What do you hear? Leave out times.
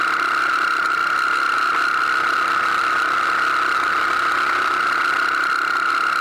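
BMW R1200GS Adventure's boxer-twin motorcycle riding at a steady speed, heard from a camera mounted on the bike.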